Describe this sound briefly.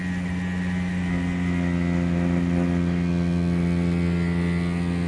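Pen-style tattoo machine buzzing with a steady low hum as its needle traces lines on practice skin.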